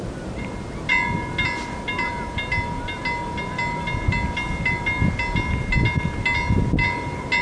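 Railway level-crossing warning bell that starts about a second in and rings steadily, about three dings a second, signalling that a train is approaching. Low wind rumble on the microphone sits underneath.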